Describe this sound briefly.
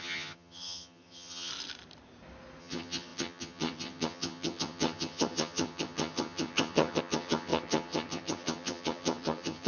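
Peanuts roasting in a frying pan.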